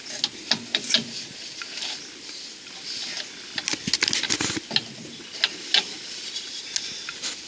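Plastic soda bottle of bled fuel oil being handled: scattered light clicks and crinkles, with a quick flurry of them about four seconds in.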